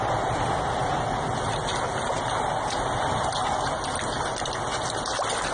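Kayak paddles dipping into calm river water: a faint steady wash of water with a few sharp splashes and drips in the second half.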